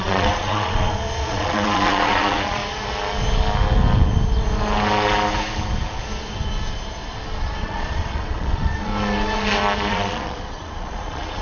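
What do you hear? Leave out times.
MSH Mini Protos electric RC helicopter flying circuits overhead. The whine of its motor and rotor swells and bends in pitch with each of several passes.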